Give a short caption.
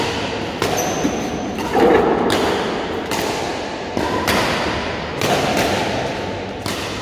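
Badminton rackets striking a shuttlecock back and forth in a fast doubles rally.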